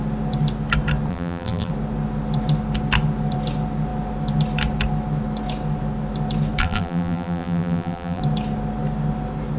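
Computer mouse and keyboard clicks, irregular and often in close pairs, over a steady low hum.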